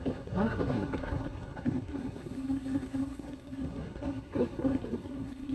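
An engine running steadily with a constant low hum that swells and dips slightly, under street traffic noise, with a brief louder rush about half a second in.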